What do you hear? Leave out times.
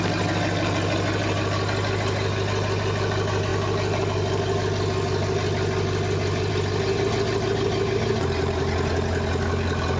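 Chevy Silverado pickup engine idling steadily.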